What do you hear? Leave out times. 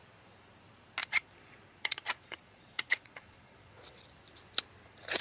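Knife spine scraped along a ferrocerium fire-steel rod over wood shavings: a series of short, sharp scrapes, several in quick pairs.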